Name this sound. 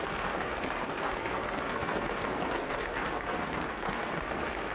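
applause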